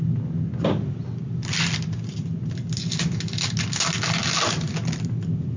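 Foil wrapper of a basketball trading-card pack being torn open and crinkled by hand, the loudest crinkling in the middle and later part. A sharp tap about half a second in.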